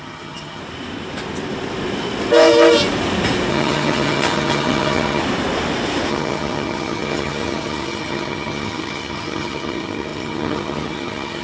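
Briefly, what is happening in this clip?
Heritage diesel-hauled tour train approaching and passing.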